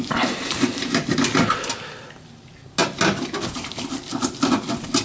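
Screwdriver backing out two screws from a computer's steel drive cage: two spells of quick scratchy clicks and rattles, the second starting about three seconds in.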